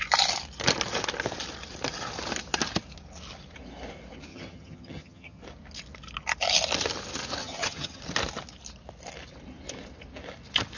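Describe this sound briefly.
Wise Honey BBQ potato chips being bitten and chewed, crisp crunches coming irregularly bite after bite. The foil-lined chip bag crinkles as chips are pulled out of it.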